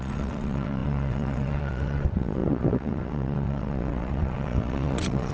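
An engine running steadily, a low even hum that holds its pitch. A single sharp click comes about four and a half seconds in.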